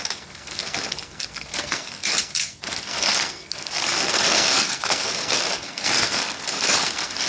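Clear plastic bag crinkling and rustling as it is pulled off a heavy amplifier by hand: an irregular crackle that grows louder about halfway through.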